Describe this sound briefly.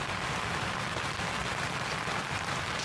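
Steady rain falling: an even hiss dotted with the ticks of single drops.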